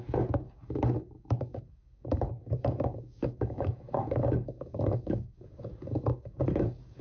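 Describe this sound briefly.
Hard bars of soap knocking and clacking against one another as hands handle and shift a heap of them.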